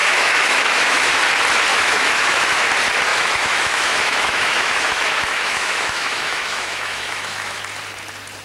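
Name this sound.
applause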